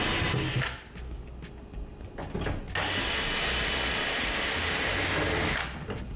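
DeWalt 12-volt cordless drill driving out the microwave's top mounting bolts: a short run first, then a steady run of about three seconds.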